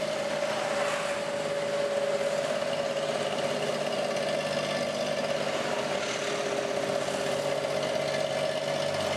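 Steady engine drone of an open-sided passenger vehicle, heard from on board as it drives along, holding one even pitch with road and traffic noise around it. A lower rumble joins near the end as a small truck passes alongside.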